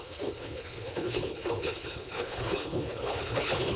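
A spoon stirring sugar and water in a steel pan, scraping the pan in a run of light, irregular strokes while the sugar dissolves for syrup.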